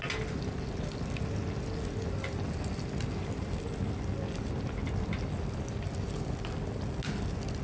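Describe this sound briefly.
Oil simmering and sizzling in a pan for ajillo, with a steady low rush and scattered sharp pops.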